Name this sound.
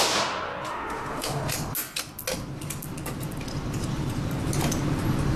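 rifle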